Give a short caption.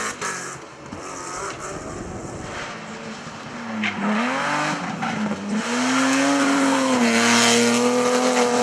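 Hillclimb racing cars' engines revving hard, several cars in turn, the pitch climbing and dropping sharply again and again through gear changes and braking for the bends.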